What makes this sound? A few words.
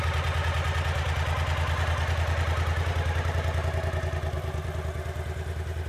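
motorcycle engine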